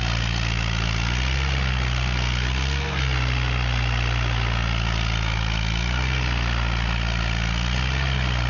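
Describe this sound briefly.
Swaraj 855 FE tractor's three-cylinder diesel engine running hard under heavy load as it drags two harrows, its note shifting up and down several times as it labours.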